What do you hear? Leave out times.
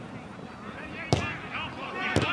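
A football being kicked during play: a few sharp thuds of boot on ball.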